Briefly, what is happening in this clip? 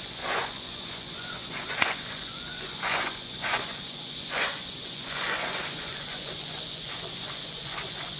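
A martial artist's feet scuffing and stepping on paved ground.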